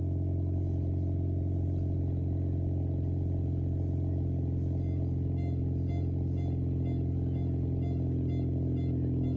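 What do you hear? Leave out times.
A Honda sedan's engine starting through an aftermarket muffler.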